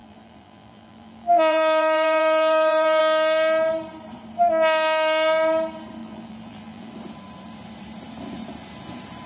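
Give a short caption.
WAP7 electric locomotive's horn sounding repeatedly on approach.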